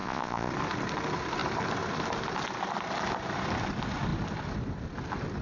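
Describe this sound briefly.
Sandstorm wind buffeting the microphone.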